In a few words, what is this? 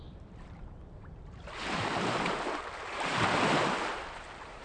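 lake waves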